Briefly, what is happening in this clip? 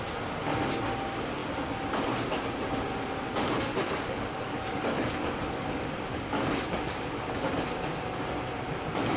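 Tobu 850-series electric train (motor car MoHa 854-1) running between stations, heard from aboard: steady rolling and motor noise with the wheels clicking over rail joints.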